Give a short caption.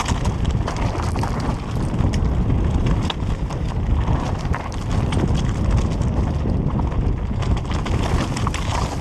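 Downhill mountain bike clattering over a rocky trail at speed: a steady run of irregular knocks and rattles from tyres hitting stones and the bike's frame and chain, over a constant low rumble of wind and rolling noise on the camera.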